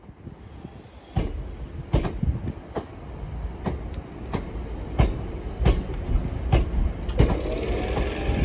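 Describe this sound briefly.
Class 321 electric multiple unit running past along the platform: its wheels click over rail joints in a regular rhythm over a steady rumble, growing louder as the carriages go by.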